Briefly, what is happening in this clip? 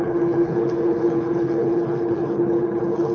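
Steady ambient drone of several held low tones, unchanging throughout.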